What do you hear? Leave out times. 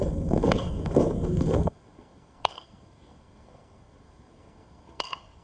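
Metal baseball bat hitting pitched balls in batting practice: sharp pings with a short metallic ring, about four hits.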